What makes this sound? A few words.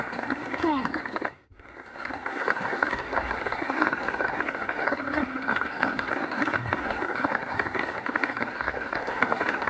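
crowd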